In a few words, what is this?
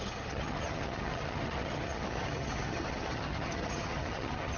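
fish splash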